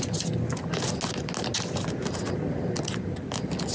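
Photocards in clear plastic sleeves being handled and slipped into a binder's plastic pocket pages: quiet, irregular plastic clicks and crinkles, with one sharper click about one and a half seconds in.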